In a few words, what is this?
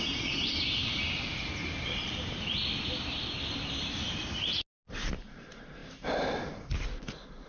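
breathing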